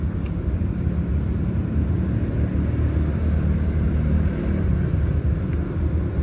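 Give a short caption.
Train approaching a station at night, its locomotive engine a low rumble that grows steadily louder as it nears.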